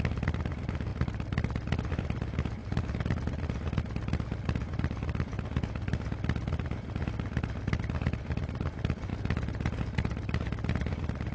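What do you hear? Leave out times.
Harley-Davidson Forty-Eight's air-cooled V-twin through Vance & Hines pipes, first running at low revs with an uneven, loping string of sharp exhaust pulses.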